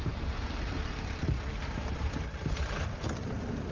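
A van's engine and road noise as it drives, a steady low rumble with a few faint knocks.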